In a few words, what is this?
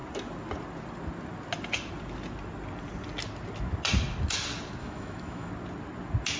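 socket tester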